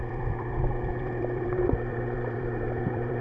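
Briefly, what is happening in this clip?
Water sloshing and handling noise from a camera being moved through a koi pond.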